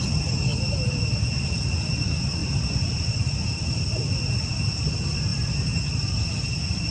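Steady, high-pitched drone of insects, one unchanging tone with a fainter higher overtone above it.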